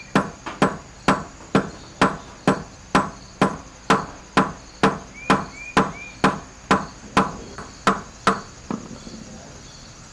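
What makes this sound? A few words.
hammer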